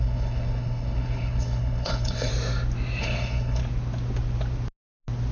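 Steady low electrical hum and hiss picked up by a webcam microphone, with one sharp click a little over one and a half seconds in and some soft rustling just after it. The sound cuts out completely for a moment about four and a half seconds in.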